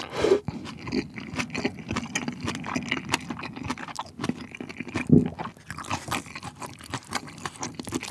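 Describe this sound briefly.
Close-miked chewing of a mouthful of beef tartare bibimbap, with the raw beef and crisp vegetables crunching irregularly.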